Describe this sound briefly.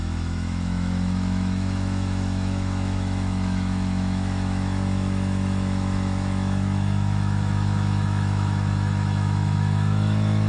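Benelli TNT 125's single-cylinder 125 cc air-oil-cooled engine being revved in neutral.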